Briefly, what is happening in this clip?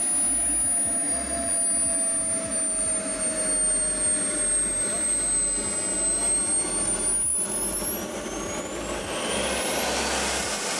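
Small turbine engine of a radio-controlled model jet running on the ground with a high whine.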